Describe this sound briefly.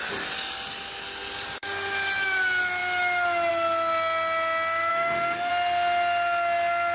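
Electric plunge router whining at high speed as it routs the edge of a wooden tabletop, its pitch sagging slightly and recovering as the bit takes the cut.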